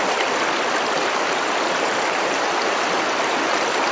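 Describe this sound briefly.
Mountain river flowing: a steady, even rush of water.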